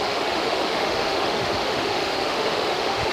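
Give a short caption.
A river rushing over a shallow rocky riffle: a steady, even white-water rush.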